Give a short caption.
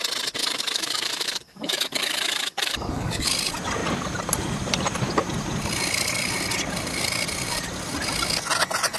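Woodworking tools scraping and rasping on wood in repeated strokes.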